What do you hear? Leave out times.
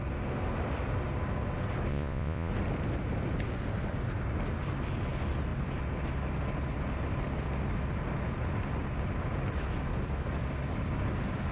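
Honda Transalp XL650V's V-twin engine running steadily under way, with wind rushing over the microphone.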